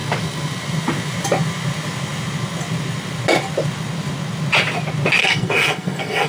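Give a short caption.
Metal kitchenware clattering: a pot set down on top of a sheet-metal wood stove.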